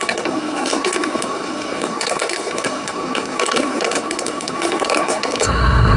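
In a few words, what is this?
spoon and bowl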